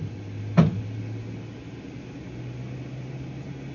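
Low steady cabin hum of a Bombardier Q400 turboprop airliner, its pitch stepping up slightly about two and a half seconds in. A single sharp click cuts through a little under a second in.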